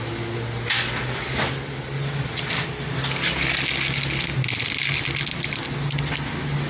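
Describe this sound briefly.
Plastic parts packaging crinkling and rattling in the hand.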